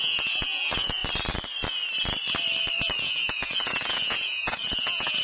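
Fireworks going off: a dense, rapid run of crackling pops and bangs, with high whistles that fall in pitch again and again over it.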